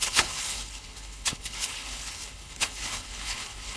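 A handful of short, sharp crackles and rustles of dry leaves and twigs as several people sit down on the forest floor, over a faint steady hiss.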